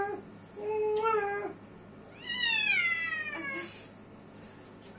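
A cat meowing three times while held: two shorter, lower calls, then a longer, higher call that falls in pitch.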